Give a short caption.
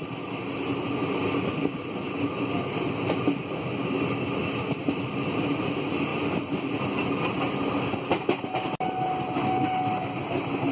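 Running noise of a moving train heard from aboard: a steady rumble with the wheels clicking over rail joints now and then.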